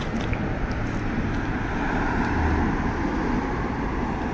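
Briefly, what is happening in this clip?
Steady low rumble and hiss of vehicle noise.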